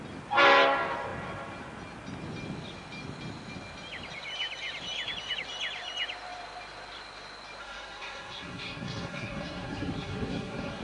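A train's horn gives one short, loud blast about half a second in, over the rumble of the train running through. The rumble fades, then builds again near the end as another train approaches.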